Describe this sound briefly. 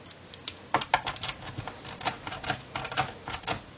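Small Phillips screwdriver backing screws out of a plastic laptop base: runs of light, rapid clicks and ticks as the driver turns and the screws come loose and are set down on the desk, with quiet pauses between screws.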